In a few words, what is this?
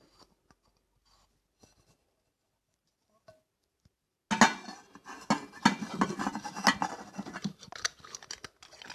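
pot lid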